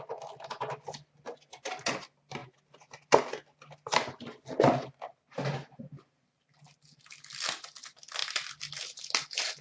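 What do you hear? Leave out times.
Cardboard hockey card box being torn open and its foil-wrapped card packs handled and ripped, in irregular crinkling, tearing bursts with short pauses between.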